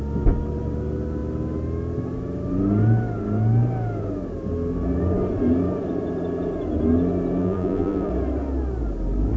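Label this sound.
vehicle engine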